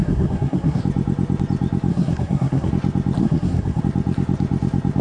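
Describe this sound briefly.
Air compressor motor running with a steady rapid chugging pulse.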